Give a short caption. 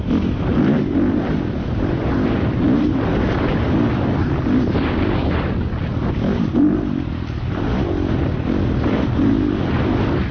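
Four-stroke single-cylinder dirt bike engine under way, revving up and down constantly as the throttle opens and closes. Frequent short knocks and rattles run through it.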